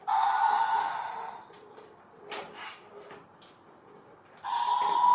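Two long, breathy, hissing dinosaur-style roars, each about a second and a half: one just after the start and one near the end.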